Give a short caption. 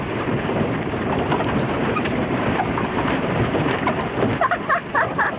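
Steady splashing and churning of water from a pedal boat's paddle wheel as the boat is pedalled across the water.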